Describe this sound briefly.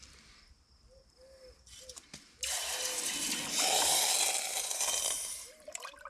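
Freshly cast aluminium medallion, still hot from the pour, dunked into a bucket of water to quench.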